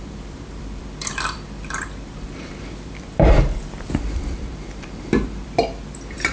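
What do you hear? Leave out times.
Deionized water trickling and dripping as it is poured from a glass measuring cylinder into a brown glass bottle.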